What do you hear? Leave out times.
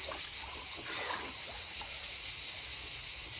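Water sloshing and splashing in a plastic tub as small children move about in it, over a steady high-pitched chorus of insects.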